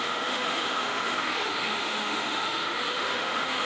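Electric mixer grinder running steadily at high speed, grinding wet spices into a masala paste in its stainless-steel jar. The motor pitch wavers slightly as the load shifts.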